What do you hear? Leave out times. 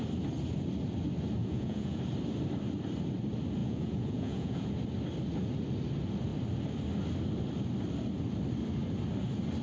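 Freight train of covered hopper wagons rolling past close by: a steady, loud rumble of wheels on the rails that holds without a break.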